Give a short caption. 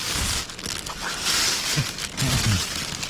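Banana leaves crinkling and rustling as a hand moves and sorts fish on them, in about four short bursts.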